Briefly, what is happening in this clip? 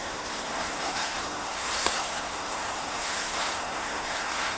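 Ground firework fountain burning.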